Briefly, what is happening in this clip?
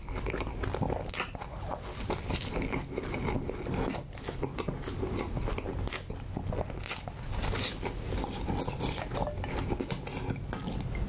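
Close-miked biting and chewing of soft Hostess Twinkie Sno Ball cakes (marshmallow and coconut coating over chocolate cake), full of wet mouth clicks and smacks.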